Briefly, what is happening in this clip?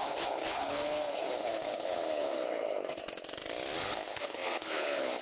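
Chainsaw cutting into a large log.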